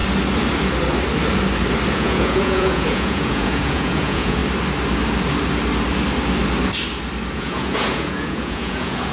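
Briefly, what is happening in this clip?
Steady rushing background noise with faint voices in it.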